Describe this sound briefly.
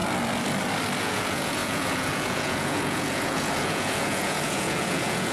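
A pack of racing karts with Briggs & Stratton Animal four-stroke engines running hard around a dirt oval. Several engines buzz together, their pitches rising and falling as they go through the turns.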